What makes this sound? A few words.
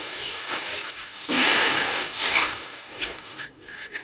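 rustling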